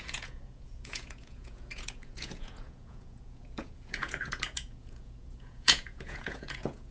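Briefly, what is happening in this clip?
Close-up eating sounds: chewing, with scattered sharp clicks and crackles of crab and lobster shell being cracked and picked apart by hand.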